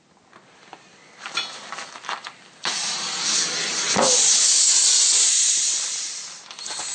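Compressed air hissing from an air hose as a tyre on a steel wheel rim is inflated, starting with a click just under three seconds in. A sharp pop comes about four seconds in, and the hiss is loudest just after it, then drops off and carries on more quietly.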